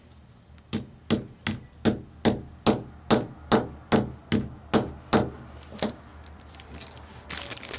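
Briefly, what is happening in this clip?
Hammer setting a two-piece brass rivet through a leather belt strap.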